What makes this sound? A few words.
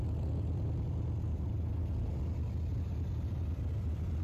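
car engine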